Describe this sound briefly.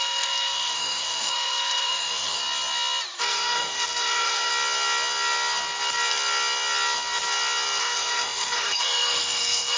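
Table saw running steadily while finger-joint slots are cut in cedar boards on a box-joint jig.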